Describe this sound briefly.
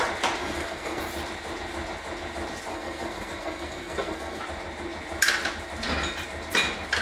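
1970 Heidelberg Windmill platen letterpress running.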